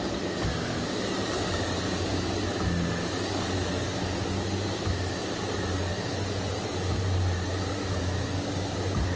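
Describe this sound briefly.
Shark Navigator Lift-Away Professional upright vacuum cleaner running steadily as it is pushed back and forth over a rug.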